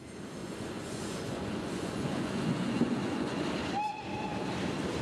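Locomotive-hauled train running past close by, a steady rumble of wheels on rail that fades in over the first second. About four seconds in, a short high tone sounds briefly.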